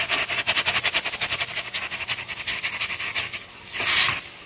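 Garlic salt rattling out of a plastic spice shaker shaken rapidly over a saucepan of melted butter, in many quick strokes for about three and a half seconds. Then a short hiss about four seconds in.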